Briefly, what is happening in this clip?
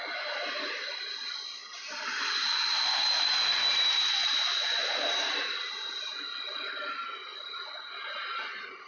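Double-stack intermodal container cars rolling past close by, their steel wheels running on the rail.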